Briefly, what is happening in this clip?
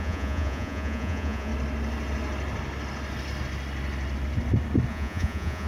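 Komatsu PC200 hydraulic excavator's diesel engine running steadily as it digs and loads.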